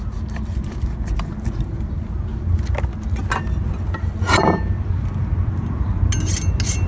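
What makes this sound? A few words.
knife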